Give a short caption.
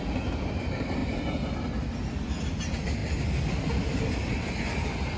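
A freight train's cars (tank cars, covered hoppers and boxcars) rolling past on steel wheels and rail: a loud, steady rolling noise of wheels on track.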